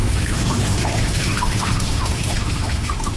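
Water dripping and trickling in a shower: small drops falling irregularly over a faint low rumble, fading out toward the end.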